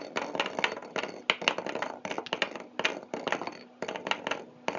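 Rubber bouncy balls dropping into a clear plastic bowl, clattering against the bowl and against each other in a rapid, irregular stream of clicks and knocks.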